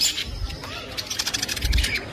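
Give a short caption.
Eurasian siskin singing: a fast, dense twitter of high chirps and trills, unbroken throughout.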